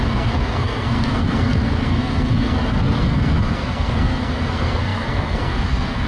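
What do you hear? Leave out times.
Diesel semi-truck tractor engine running steadily, with low rumbling wind noise on the microphone.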